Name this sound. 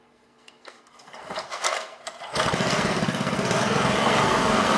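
small engine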